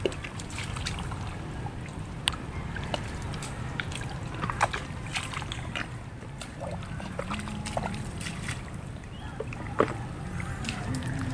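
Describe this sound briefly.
Boots and a gloved hand working in wet mangrove mud: faint squelching and sloshing with scattered sharp little clicks and pops.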